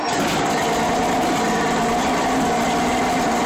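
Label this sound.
outboard motor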